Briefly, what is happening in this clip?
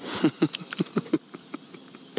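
A man's voice in short, quick bursts, in two runs.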